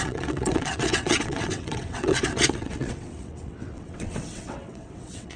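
A metal palette knife scraping thick paint across the wooden roof of a birdhouse in a run of short strokes. The strokes stop about halfway through.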